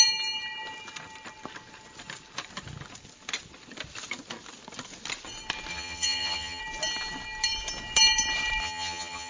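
Village ambience: a run of knocks and clicks, with several sharp metallic clanks that ring on with a bell-like tone, the loudest just after the start and about seven and a half seconds in.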